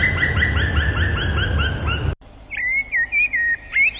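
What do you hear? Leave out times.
Hawfinch calls.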